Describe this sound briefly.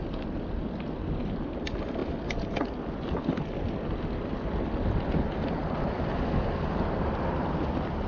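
Continuous wind noise on the microphone, with ride noise, while riding an e-bike along the trail.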